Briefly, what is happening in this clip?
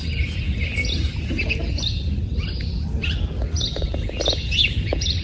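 Many quick, high-pitched bird chirps and calls over a steady low rumble.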